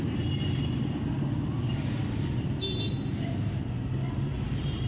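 Steady low rumble of road traffic, with a few short high-pitched tones about half a second in and again about three seconds in.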